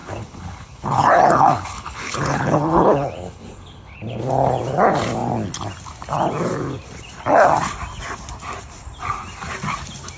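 Two dogs play-fighting, growling in repeated bursts every second or two as they wrestle.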